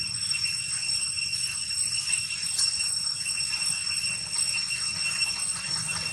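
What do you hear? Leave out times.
Steady high-pitched drone of insects singing, with a few faint ticks.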